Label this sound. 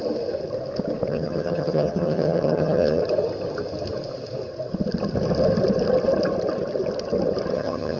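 diver breathing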